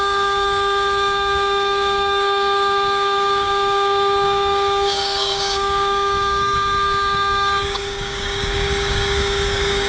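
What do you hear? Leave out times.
HSD 10 hp spindle on a CNC router milling 6061-T6 aluminium plate with a spiral end mill under oil mist. It gives a loud, steady high whine with several tones, broken a few times by short, harsher rasping bursts.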